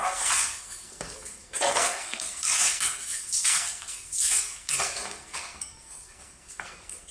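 Eating sounds at a table: a spoon clinking and scraping against glass bowls and a plate, with chewing and lip-smacking, a quick run of short noisy bursts over the first five seconds that turns quieter after.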